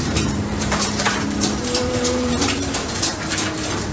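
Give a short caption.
Machinery on a longline fishing vessel humming, with held low tones that step in pitch, under a constant clatter of metal clicks and rattles from longline hooks being slid along the magazine rails.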